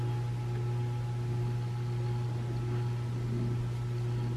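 Steady low hum with a few faint higher tones held throughout: room tone, with only a tiny tick just after the start.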